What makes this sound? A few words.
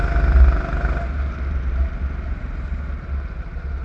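kart engine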